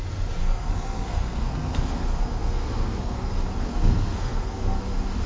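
An Otis Gen2 elevator car travelling down: a thud right at the start, then a steady low rumble as the car moves.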